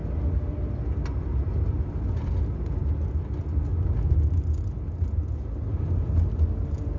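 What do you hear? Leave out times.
Steady low rumble of a car's engine and tyres heard from inside the cabin while driving, with faint drifting pitched tones and scattered light clicks.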